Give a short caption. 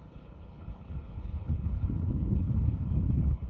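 Wind buffeting a phone's microphone.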